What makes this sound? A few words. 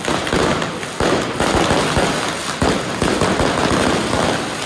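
fireworks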